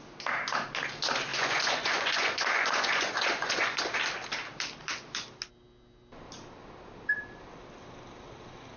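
A small group clapping for about five seconds, the claps thinning out as it dies away. Then a brief dead silence, and a short high beep.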